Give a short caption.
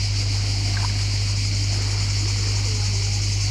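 Insects buzzing in a steady, high-pitched chorus over a constant low hum, with a few faint chirps.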